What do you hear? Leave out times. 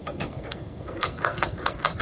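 Ceiling fan pull-chain switch being worked: a quick run of sharp metallic clicks as the chain is pulled.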